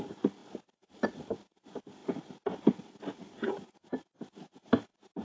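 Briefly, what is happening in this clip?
Irregular small knocks, taps and scrapes of kitchen handling as kidney beans are tipped and spooned from an opened tin can onto a plate.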